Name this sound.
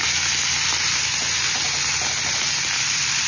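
steak sizzling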